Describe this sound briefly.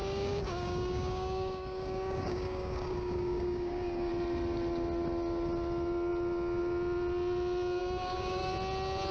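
Suzuki GSX-R 600 inline-four engine running hard on a race track, with wind noise underneath.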